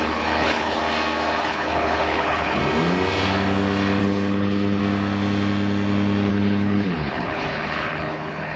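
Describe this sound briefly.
Paramotor trike's engine and propeller running at take-off power, a steady loud drone as the trike runs, lifts off and climbs away.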